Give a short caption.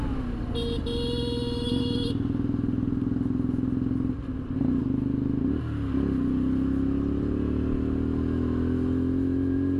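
Motorcycle engine running while riding.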